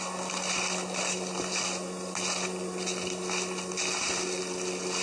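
Footsteps crunching and rustling through dry fallen leaves, irregular, with a couple of sharper snaps, over a steady low hum.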